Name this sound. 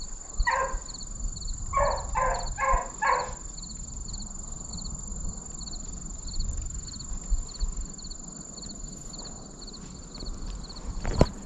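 animal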